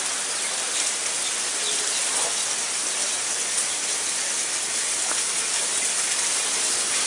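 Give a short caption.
A steady, even hiss with a faint crackle and a couple of soft clicks.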